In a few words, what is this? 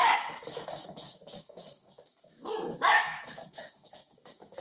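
dog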